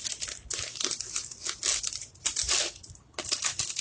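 Clear plastic packaging of craft stencils crinkling and crackling in irregular bursts as hands handle it and try to pull a stencil out.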